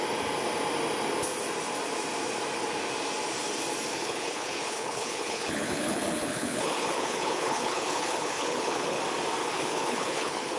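Sandblasting cabinet gun hissing steadily as it blasts abrasive onto a steel toy-truck panel, stripping paint and rust. The tone shifts briefly about five seconds in.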